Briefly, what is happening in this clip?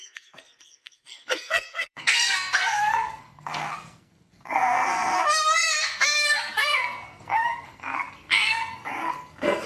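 French bulldog puppy whining and yipping over and over, in wavering high-pitched cries with a few short barks mixed in.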